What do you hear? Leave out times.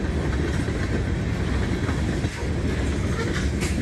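Freight train cars rolling past at a grade crossing, their wheels clattering over the rail joints in a steady, loud rush of noise.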